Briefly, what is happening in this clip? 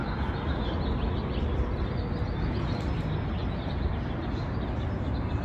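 Outdoor ambience: wind rumbling and buffeting on the phone's microphone, with faint bird chirps.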